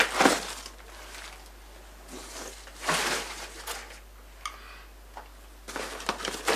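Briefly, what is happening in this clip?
Corrugated cardboard packing sheets being pulled out of a shipping box and handled: irregular rustling, crinkling and scraping in bursts.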